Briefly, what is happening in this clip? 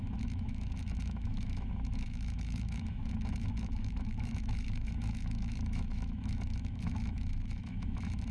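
Side-by-side UTV engine running with a steady low drone as it drives a rocky trail, tyres crunching over stones and gravel.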